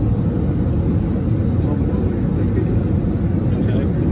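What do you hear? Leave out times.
Airbus A320 cabin noise heard from a window seat beside the engine: a loud, steady roar of the jet engine and airflow that does not change.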